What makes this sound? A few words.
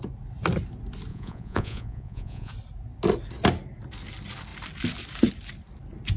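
bubble wrap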